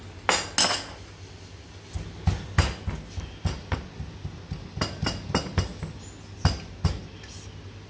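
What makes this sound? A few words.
blender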